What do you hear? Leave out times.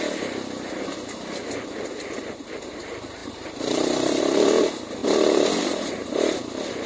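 Dirt bike engine revving in short surges and dropping back as the bike works over a rocky trail.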